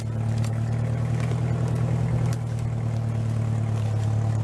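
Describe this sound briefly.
Massey tractor engine running steadily under load as it drags a felled ash log out of the woods.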